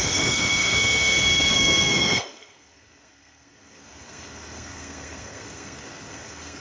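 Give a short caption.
Pneumatic air drill running at speed.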